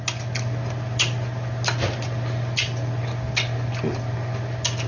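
Close-miked chewing of seafood: about seven short, sharp wet mouth smacks and clicks at uneven intervals, over a steady low electrical hum.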